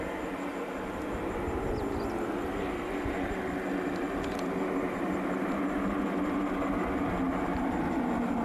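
Beechcraft King Air C90A's twin PT6A turboprop engines running at low power as the aircraft taxis and turns on the ground. It is a steady hum with a few held tones, growing slightly louder in the second half.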